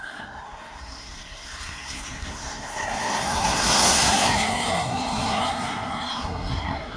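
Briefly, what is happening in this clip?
Turbine engine of a Mephisto radio-controlled model jet, heard as the plane passes.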